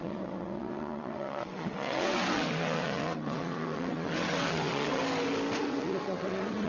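Several short-course off-road race trucks' engines running at high revs as the pack approaches, getting louder about two seconds in. The engine pitch dips and climbs again a few times as the throttle comes off and back on.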